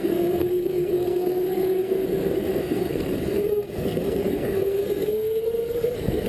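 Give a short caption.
Electric go-kart motor whining over road and wind noise.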